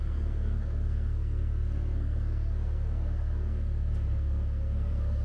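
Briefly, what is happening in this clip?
Traffic at a busy city intersection, with cars driving through under a heavy, steady low rumble.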